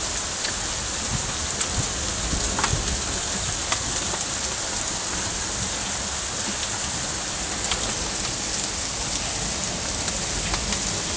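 Heavy downpour: torrential rain pouring steadily onto a flooded street, an even hiss with occasional sharp ticks of drops.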